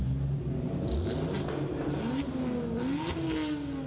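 Modified car engine revving as it pulls away, its pitch climbing and falling twice and peaking about three seconds in, then easing off. Short hissing rushes sound over it about one and a half seconds in and again around three and a half seconds in.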